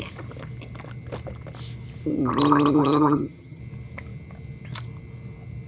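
Small sips and swallows from a plastic drink bottle, then a loud gargle lasting about a second, starting about two seconds in, as she rinses a foul taste out of her mouth.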